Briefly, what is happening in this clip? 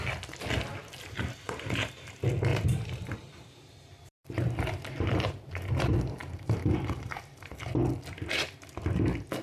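Wire potato masher mashing peeled bananas in a glass bowl: irregular repeated thunks as it strikes through the fruit.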